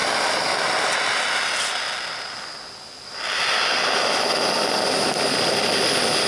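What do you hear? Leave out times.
A mini blowtorch on a gas canister burning with a steady hissing rush.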